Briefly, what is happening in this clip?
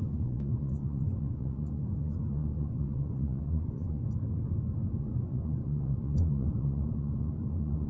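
Steady low road and engine rumble heard inside a car's cabin while driving in freeway traffic.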